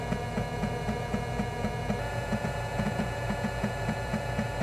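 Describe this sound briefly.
Sony 2x USB floppy drive formatting a high-density floppy: a steady spindle-motor hum with a regular run of ticks as the head steps track to track.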